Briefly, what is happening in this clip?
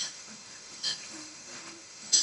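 A kitten's paws and claws scratching and crinkling a laminated plastic sack.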